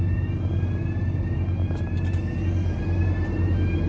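Heavy machinery engine running steadily at constant speed: a low hum with a high whine above it that climbs slowly and drops back every second or two.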